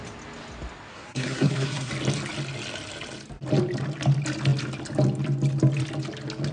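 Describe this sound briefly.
Kitchen tap running into a stainless-steel sink while hands rub and turn okra in the water, splashing and knocking.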